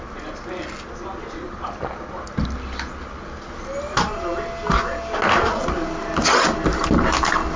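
Mostly quiet room tone. In the second half come a few faint, separate clicks and knocks, with a faint steady hum under them.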